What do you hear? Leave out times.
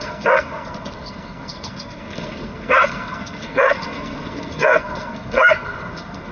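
A dog barking at a stuffed bear decoy on a wheeled cart.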